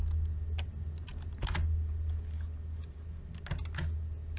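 Scattered computer keyboard keystrokes, a handful of separate taps a second or so apart, over a steady low hum.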